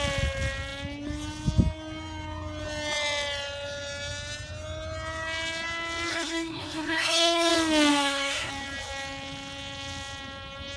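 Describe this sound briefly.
RVJET flying wing's 900 kV electric motor and pusher propeller whining in flight.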